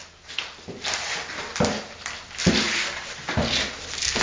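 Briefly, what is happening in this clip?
Handling noises from laying self-adhesive foam edge strip along the base of a wall: a string of soft knocks, thumps and rustles as the strip is peeled and pressed into place.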